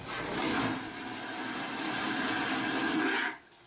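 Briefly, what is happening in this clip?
Shipboard push-button toilet flushing.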